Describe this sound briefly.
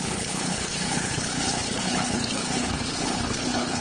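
A small gasoline engine running steadily at a constant speed.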